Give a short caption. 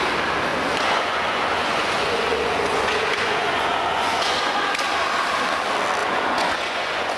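Ice hockey practice on the rink: a steady scrape of skate blades on the ice, with scattered sharp cracks of sticks striking pucks.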